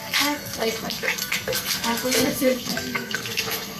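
Eggs frying in hot oil in a pan, sizzling steadily with irregular sharp pops and crackles.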